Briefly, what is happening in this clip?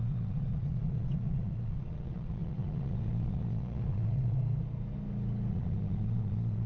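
Car engine running under way.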